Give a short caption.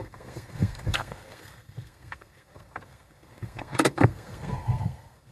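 Keys jangling.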